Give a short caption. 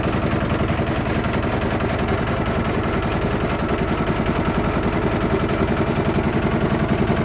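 Small 6 hp single-cylinder diesel engine running steadily under load, belt-driving a chaff cutter that chops green fodder; an even, rapid chugging.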